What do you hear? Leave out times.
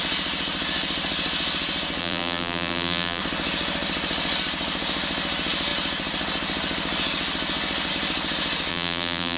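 Single-cylinder horizontal diesel engine running steadily at speed, driving a table circular saw that rips lengthwise through a hard coconut palm log.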